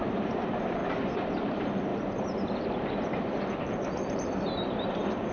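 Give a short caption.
Steam train hauled by USA S160 2-8-0 locomotives working hard up the line, a steady mix of exhaust and running noise that slowly fades as it draws away. Small birds chirp now and then.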